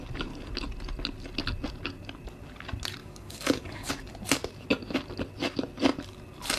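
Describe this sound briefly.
Close-miked eating: chewing and crunching of steamed vegetables and sticky rice with a spicy dipping sauce. It comes as a steady run of crisp bites and wet mouth clicks, with a few sharper crunches standing out.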